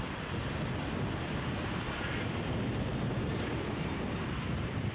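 Diesel engine of a Doosan DX225LC crawler excavator running as the machine tracks slowly across the site, a steady low rumble without sharp knocks.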